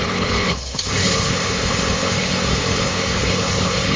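Sparmax Arism oil-less single-piston airbrush compressor running: a steady motor hum and buzz with a hiss of air over it, fairly noisy but not obtrusive. It dips briefly about a second in, then runs on steadily.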